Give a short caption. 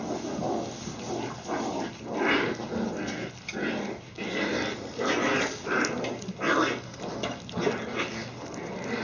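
A litter of Havanese puppies eating soft food together from a stainless steel feeding pan.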